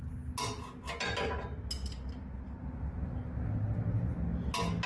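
Hand tools clinking and knocking on metal while working at the engine block's coolant drain plug: a few sharp metallic clinks about half a second in, several more over the next second and a half, and two near the end, over a low steady hum.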